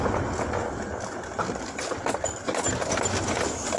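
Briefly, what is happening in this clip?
Car engine and road noise heard from inside the cabin, the engine note rising slowly as the car pulls along.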